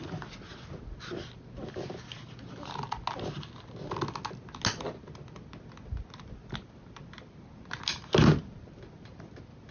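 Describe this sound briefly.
Ribbon and craft tools being handled on a cutting mat: soft rustling with scattered clicks and knocks.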